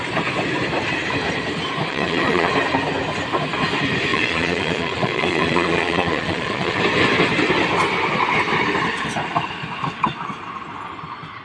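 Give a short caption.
Passenger train coaches rolling past close by in a steady, loud rush of wheels on rails.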